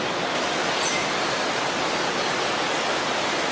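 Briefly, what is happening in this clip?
Rainforest ambience: a steady, even hiss, with a few faint, short high chirps.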